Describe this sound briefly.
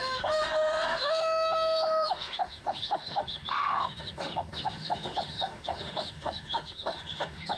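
A brood of young chicks peeping rapidly and without pause.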